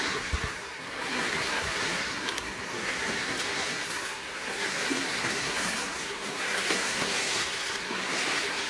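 Steady outdoor background hiss that swells and fades, with a single sharp low thump just under half a second in.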